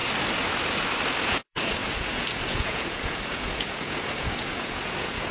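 Steady hiss of tropical monsoon rain. It breaks off for a moment a little under one and a half seconds in, then goes on with many small separate drop hits heard over the hiss.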